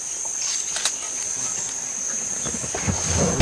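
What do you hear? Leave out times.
Steady high-pitched drone of insects, broken by a few sharp scattered clicks.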